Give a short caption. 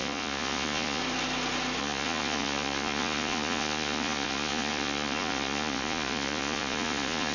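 Portable band sawmill's gas engine idling steadily.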